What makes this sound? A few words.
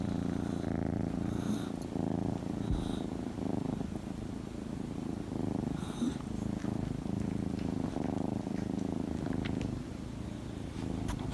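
cat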